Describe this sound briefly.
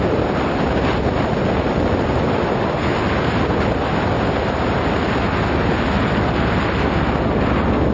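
A vehicle's engine running.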